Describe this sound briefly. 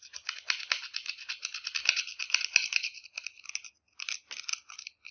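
Small spatula scraping and crumbling pressed powder blush and glitter eyeshadow in a plastic compact: bursts of rapid, scratchy strokes with pauses between them. A few sharp clicks.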